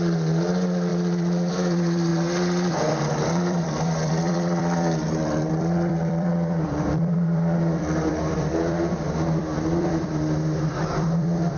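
LaFerrari FXX K's 6.3-litre V12 idling at a high, even note, its pitch dipping slightly every few seconds.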